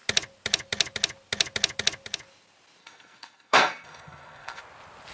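A quick run of about ten sharp, ringing knocks over two seconds, then after a pause one loud single shot, in keeping with a 5.56 AR-15 rifle being fired on the range.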